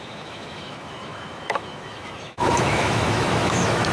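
Field ambience with faint songbird chirps over a steady hiss, and one sharp click about halfway through. A little past halfway the background hiss suddenly grows louder, with a few more high chirps.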